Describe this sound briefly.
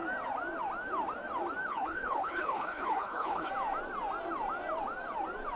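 Fire engine siren sounding a fast yelp.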